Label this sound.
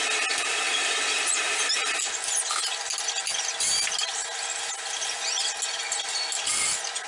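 cordless drill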